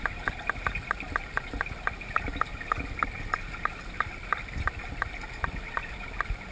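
Underwater sound in a swimming pool, heard through a GoPro's housing: a muffled low rumble with a regular run of sharp ticks, about five a second at first and slowing to about three a second.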